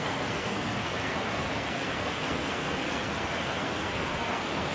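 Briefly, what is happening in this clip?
Rain falling steadily, an even hiss with no letup.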